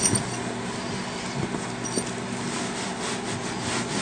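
Cloth rag rubbing oil into a leather jacket: faint repeated swishing strokes, plainer from about three seconds in, with a few small metallic clinks near the start.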